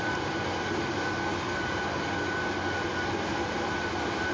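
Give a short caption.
Diesel engine of a tracked rotary piling rig running steadily.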